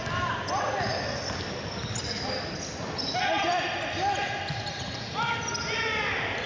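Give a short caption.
Indoor basketball game sounds echoing in a large gym: a basketball bouncing on the hardwood floor, sneakers squeaking, and players' voices calling out.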